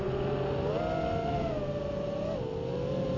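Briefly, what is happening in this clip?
FPV quadcopter's brushless motors whining as heard from the onboard camera.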